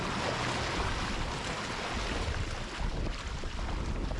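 Inflatable dinghy under way on choppy water: wind buffeting the microphone over the steady run of its outboard motor and water splashing against the tubes.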